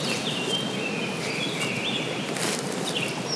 Unnamed Road, Pont-de-Montvert-Sud-Mont-Lozère, France - SoundWalk in Forest Lozère 2020
Janvier 2020 - Lozère
SoundWalk forest winter river and wind in the summits
ORTF DPA 4022 + Rycotte + PSP3 AETA + edirol R4Pro